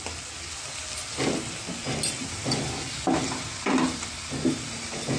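Wooden spatula stirring and scraping tomato masala with freshly added chilli powder and turmeric in a nonstick kadai, in short irregular strokes starting about one and a half seconds in, over a faint sizzle of frying oil.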